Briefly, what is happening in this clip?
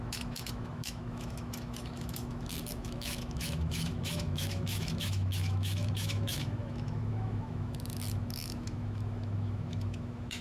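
Small socket ratchet clicking in quick runs of clicks with short pauses, as it turns nuts on the bolts of a stainless-steel grappling hook.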